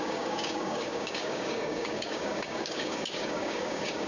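A metal spatula scraping and clanking against a large wok as food is stir-fried. Sharp irregular clinks ring out over a steady hiss.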